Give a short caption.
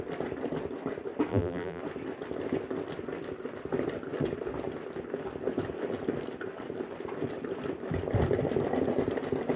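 Washing machine running its wash cycle.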